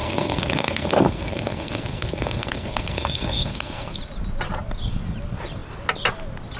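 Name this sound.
grill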